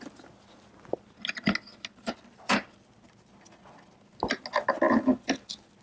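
Plastic cable tie being handled and pulled tight: a few separate sharp clicks, then a quick run of rapid clicks about four and a half seconds in as the tie is drawn through its head.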